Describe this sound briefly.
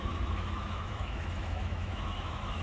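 Axial SCX10 II radio-controlled rock crawler driving over rocks: its electric motor and drivetrain running under a steady low rumble.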